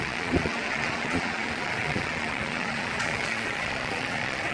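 Steady machine hum with a hiss, carrying a few soft low knocks about once or twice a second.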